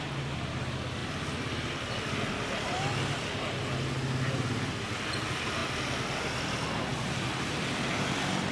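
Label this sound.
jet airliner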